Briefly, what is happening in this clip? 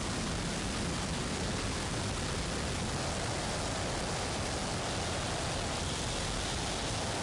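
Harsh noise wall: a loud, unbroken wall of dense distorted static filling the whole range from deep rumble to high hiss.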